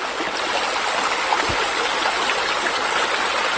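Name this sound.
water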